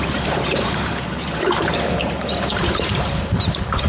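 Water sloshing and small irregular splashes as a redfish is held by the tail in the water alongside the boat and swims off.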